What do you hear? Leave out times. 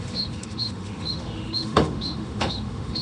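Newly hatched duckling peeping.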